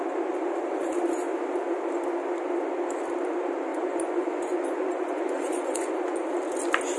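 Small metal disc-rotor bolts and a hand tool clinking and jingling together in the hands as they are handled, with light clicks throughout and a sharper click near the end. A steady low hum runs underneath.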